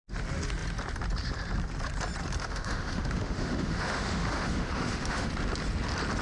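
Mountain bike descending a trail: wind buffeting the microphone over a steady low rumble, with many small clicks and rattles from the bike on rough ground. The sound cuts out for a split second just after the start.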